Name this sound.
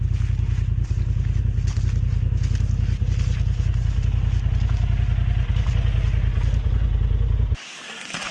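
buggy engine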